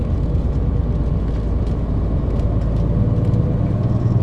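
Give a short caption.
Mitsubishi Fuso KL-MP35JM bus's naturally aspirated 12.9-litre 6M70 six-cylinder diesel, heard from inside the bus.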